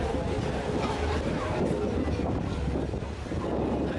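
Outdoor crowd ambience: a steady low rumble under the chatter of people nearby.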